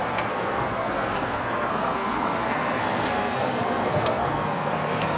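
Steady outdoor background noise of traffic and wind on the microphone, with a few faint ticks.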